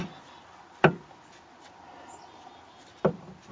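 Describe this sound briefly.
Irregular sharp clicks and metallic knocks of hand tools and fasteners against metal as a starter motor is worked on from underneath a car.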